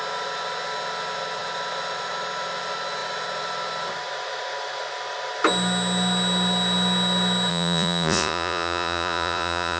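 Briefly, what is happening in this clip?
Flashforge Guider 2 3D printer's stepper motors whining steadily while powered during bed levelling.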